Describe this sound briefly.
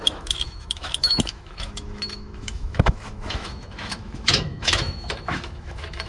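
Irregular metallic clinks, taps and scrapes of a seal puller being hooked into an old axle seal and worked against the steel axle housing, some clinks ringing briefly.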